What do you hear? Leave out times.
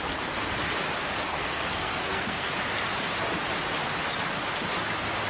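Steady rain falling, a dense even hiss with scattered sharper drop ticks.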